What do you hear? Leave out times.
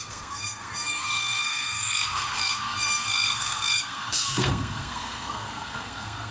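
CNC corner cleaning machine working on a welded uPVC window-frame corner: spindle motors whine steadily while the cutters clean off the weld seam.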